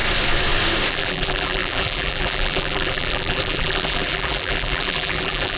chaudiere-defaut
My water heater is defective and makes noise like hell
machine, boiler, heating, heater